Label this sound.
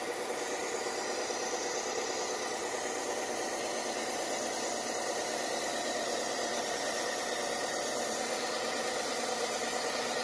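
saw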